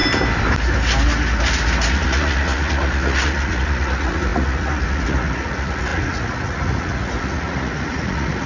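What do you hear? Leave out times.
Keio Line electric train heard from just behind the driver's cab: a steady low rumble of wheels and running gear as it pulls away and gathers speed.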